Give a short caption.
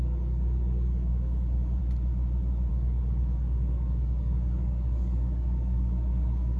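Truck's engine and road noise heard from inside the cab while driving at steady speed: an even, unbroken low drone.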